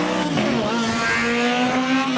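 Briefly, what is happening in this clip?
Drag-racing Honda Civic hatchback accelerating hard down the strip.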